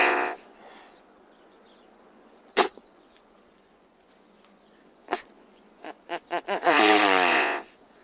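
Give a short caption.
Great bustard calls.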